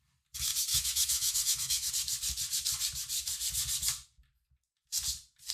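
Worn, very fine polishing sponge rubbed in quick back-and-forth strokes over the airbrushed primer on a plastic scale model, sanding back the paint's rough texture to leave it smooth. The strokes start about half a second in, pause briefly about four seconds in, and start again near the end.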